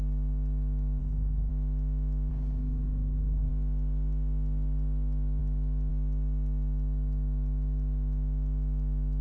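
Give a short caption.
Low, steady mains hum that does not change, with no tumbling or sloshing: the washing machine's drum is at rest in a soak pause of the hand wash cycle.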